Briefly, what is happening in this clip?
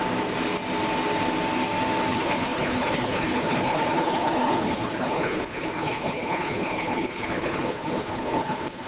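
Snack extruder and roller forming-and-cutting machine of a fried-snack production line running: a steady machine noise with a constant whine.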